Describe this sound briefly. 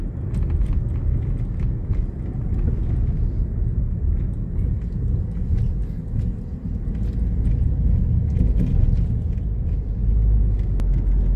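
Steady low rumble of a car driving along a road, heard from inside the cabin.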